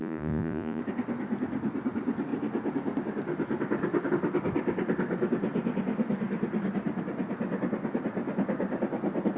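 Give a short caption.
LMS Stanier Black Five 4-6-0 steam locomotive No. 44871 working a train in the distance, its exhaust chuffing steadily.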